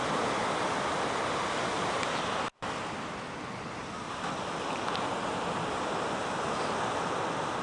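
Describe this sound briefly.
Ocean surf breaking and washing up the beach.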